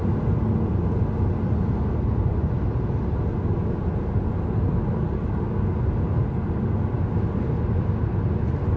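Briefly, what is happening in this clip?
Steady road and engine noise of a car driving at speed on a highway, heard from inside the cabin as a constant low rumble.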